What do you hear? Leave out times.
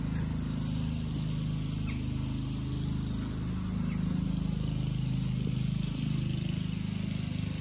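A low, steady engine hum from an unseen motor, running without change.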